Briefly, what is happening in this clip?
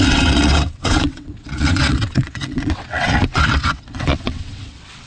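Steel flat-bladed shovel scraping along a concrete sidewalk, pushing leaves, grass and dirt off the edge. It opens with a quick run of short sharp knocks.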